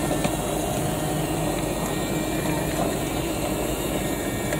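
Small battery-powered toy train running round a plastic track, pulling a Munipals wooden subway car: a steady motor hum with the wheels' rolling noise and a few light clicks.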